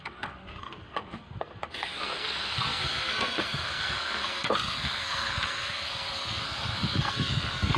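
Hand rebar bender working a steel bar into a stirrup on a nailed wooden jig: sharp metal clinks and knocks as the bar is levered around. About one and a half seconds in, a louder steady hissing noise starts suddenly and runs on under the knocks.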